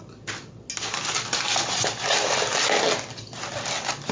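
Takeout packaging being handled: paper food wrapper crinkling and a foam clamshell container rustling as it is closed, in a dense run of crackles lasting a couple of seconds.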